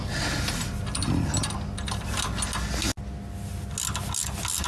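Hand tools working a small screw on a metal cable clamp of a forklift's wiring: light metallic clicks and clinks, then a quick run of sharp clicks from about four seconds in as the screw is turned tight.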